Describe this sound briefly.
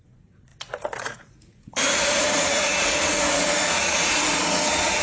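A few faint taps as eggs are cracked into the bowl.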